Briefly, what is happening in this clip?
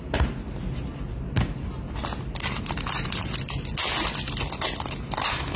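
A few sharp taps as handfuls of trading cards are set down.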